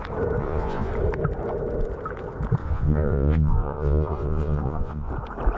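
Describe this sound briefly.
Muffled underwater sound picked up by a GoPro in its housing: a steady dull rushing and surging of seawater, with scattered small clicks and knocks.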